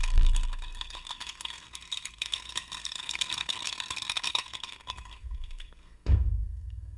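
Ice cubes rattling and clinking against a glass as it is shaken, in a rapid continuous clatter that stops about five seconds in. A single dull thump follows near the end as the glass is set down.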